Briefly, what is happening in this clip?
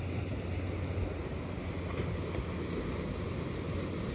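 Ocean surf breaking and washing in steadily, with wind on the microphone.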